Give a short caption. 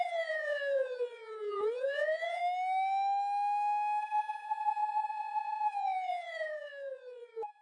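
Police car siren wailing.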